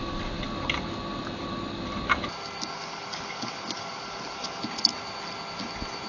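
Scattered faint clicks and small crackles from hand-soldering pins on a circuit board with a soldering iron and solder wire, over a steady faint background hiss; the sharpest clicks come about two seconds in and again around four and a half seconds in.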